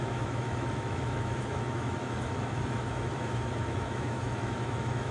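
Range hood exhaust fan running: a steady low hum and airy whir with a thin, steady high whine.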